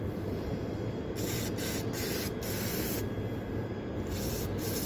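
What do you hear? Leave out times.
Aerosol brake cleaner spraying in repeated hissing spurts.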